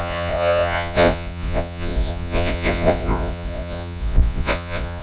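Wire whisk scraping and stirring through thick egg-yolk salad dressing in a stainless steel saucepan, in irregular strokes, with one sharp click about four and a half seconds in.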